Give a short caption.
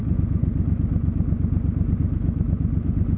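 Triumph Scrambler 1200 XC's 1200 cc parallel-twin engine, heard from the saddle, pulling through slow traffic with the throttle rolled on and off so the pitch dips and rises.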